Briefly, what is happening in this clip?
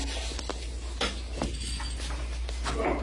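Handling and movement noise: scattered knocks and clicks with some rubbing, over a steady low hum.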